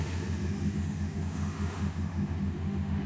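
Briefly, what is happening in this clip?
A boat engine runs with a steady, pulsing low rumble, while small waves wash onto the beach.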